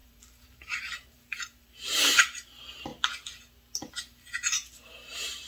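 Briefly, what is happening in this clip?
A person eating at the table: chewing and a fork clicking and scraping on a plate while cutting pancakes.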